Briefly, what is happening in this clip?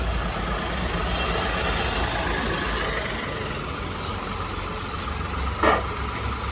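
Mahindra Bolero's diesel engine running at low speed as the SUV pulls in and stands, a steady low rumble.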